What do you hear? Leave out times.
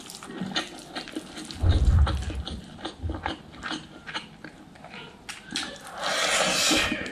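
Close-miked eating sounds: chewing and mouth smacks and clicks of a woman eating rice mixed with fermented soybeans by hand, with fingers working the rice on the plate.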